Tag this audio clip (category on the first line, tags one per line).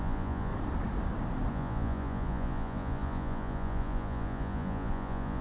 Soundscapes > Nature
phenological-recording
weather-data
raspberry-pi
soundscape
sound-installation
alice-holt-forest
data-to-sound
artistic-intervention
modified-soundscape